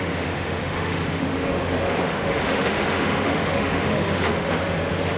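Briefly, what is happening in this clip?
Hitachi Zaxis high-reach demolition excavator's diesel engine running steadily under load while its crusher jaws break up concrete, giving irregular sharp cracks and crunches as chunks break off and rubble falls.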